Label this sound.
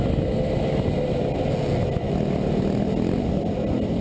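dirt bike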